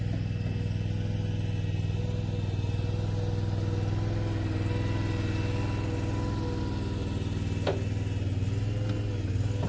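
Ramrod 950 stand-on mini skid steer engine running steadily, with one sharp click about seven and a half seconds in.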